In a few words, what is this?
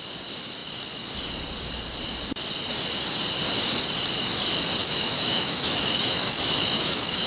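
cricket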